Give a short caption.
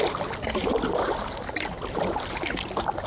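Kayak paddle strokes: the blades dipping into and pulling through the river water, with splashes and drips in an uneven rhythm.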